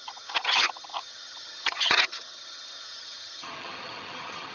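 Hollow 3D-printed PLA screw toys being handled: a few short plastic scraping and rattling bursts in the first two seconds or so. From about three and a half seconds in, only a steady low hiss.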